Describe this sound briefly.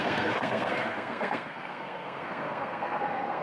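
An express train of LHB coaches passing close at speed: a loud, steady rolling rush with rapid clickety-clack of the wheels over the rail joints.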